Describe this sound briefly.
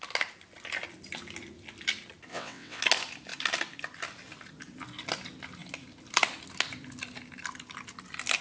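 A husky chewing a chew stick.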